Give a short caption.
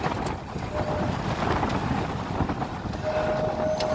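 Open-top Blackpool boat tram running on its rails: a steady rumble from the wheels and running gear.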